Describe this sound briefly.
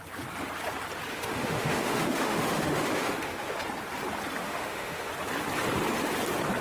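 Calm ocean surf.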